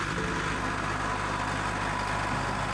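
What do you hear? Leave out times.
Engines of vintage farm machinery running during field work.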